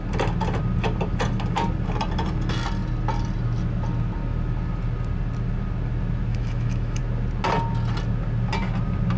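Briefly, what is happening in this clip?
A metal licence plate and its screws being fitted by hand to a steel plate bracket: irregular light clicks and clinks.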